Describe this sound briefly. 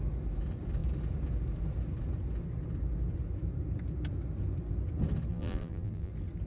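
Nissan March (Micra) driving, heard from the dashcam: a steady low rumble of road and engine noise, with a few scattered sharp clicks.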